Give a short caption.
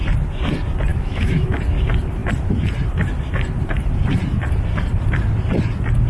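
A runner's quick, even footfalls on a concrete path, with the runner's breathing close to the microphone.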